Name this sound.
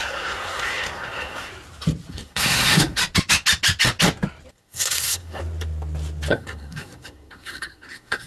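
spray can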